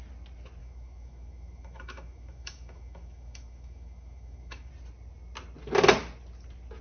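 A hand screwdriver snugs down metal screws into a plastic emblem, giving scattered small clicks and ticks over a steady low hum. One louder, brief knock comes about five and a half seconds in.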